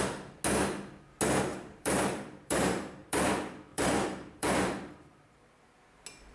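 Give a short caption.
A steel hammer striking repeatedly to drive a new wheel bearing into a motorcycle's sprocket carrier, each blow sharp and ringing.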